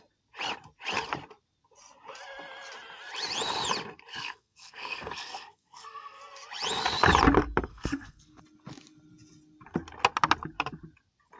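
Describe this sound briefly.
Axial SCX24 micro crawler's small electric motor and gear drivetrain whining in many short throttle bursts, its pitch rising and falling, with short gaps between them. The loudest burst comes late, with a low thud as the crawler works the rocks.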